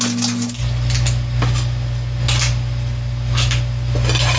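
Soft scattered taps and clicks of corn pieces and vegetables being set down on a paper-lined tray, over a low steady hum that comes in about a second in.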